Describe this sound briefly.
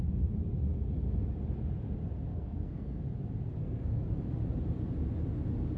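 Touchless car wash's overhead air dryers blowing on a van, a steady low rumble heard from inside the van's cabin.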